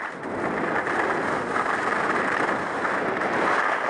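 Skis sliding and scraping over groomed snow while skiing downhill, with air rushing over the helmet camera's microphone: a steady noisy rush that dips briefly just after the start.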